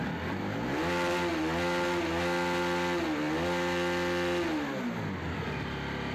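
Bajaj Pulsar NS200's single-cylinder engine running and being revved on the throttle. The revs rise about half a second in, dip briefly near the middle, rise again, then fall back to idle about three-quarters of the way through. The bike is running again after its rat-chewed wiring was rejoined.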